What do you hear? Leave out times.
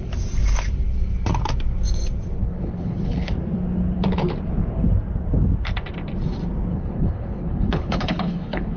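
Scattered light clicks, taps and knocks of a plywood sheet and small hand tools (tape measure, metal square, pencil) being handled on a folding table while a cut is measured and marked, over a low steady rumble.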